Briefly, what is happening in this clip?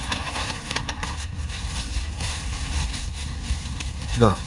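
A person chewing a mouthful of cheeseburger, with wet mouth clicks and the crinkle of its foil wrapper, over a steady low rumble from inside a car.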